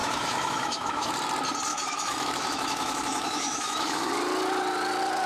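A car engine running loudly, then revving up in the last two seconds with its pitch rising.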